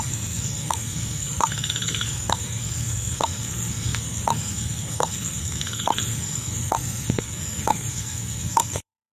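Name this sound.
water drips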